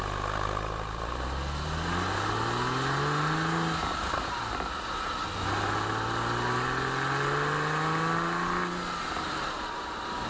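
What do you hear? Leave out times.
Porsche 997 Carrera 4's 3.6-litre flat-six exhaust under load through the six-speed manual.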